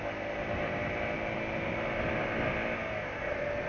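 Yamaha XTZ 125 motorcycle's single-cylinder engine running steadily while riding on the highway, with wind and road noise on the onboard microphone.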